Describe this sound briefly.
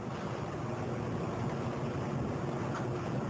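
Wheeled scrap-handling excavator with a multi-tine grapple at work: its diesel engine and hydraulics run steadily with a constant tone.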